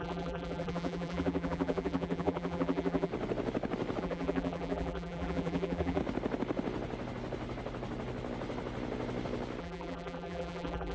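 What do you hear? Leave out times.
Helicopter running steadily: a fast, continuous rotor chop over an engine drone, with a thin high whine.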